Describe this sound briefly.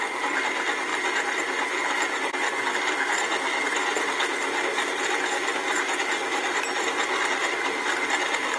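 Stand mixer running steadily on low speed with a constant high whine, its dough hook working crumbly bread dough in a stainless steel bowl.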